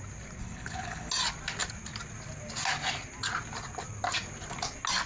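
A metal spoon clinking and scraping against a metal pan at irregular moments while spice paste is spread over whole mujair fish.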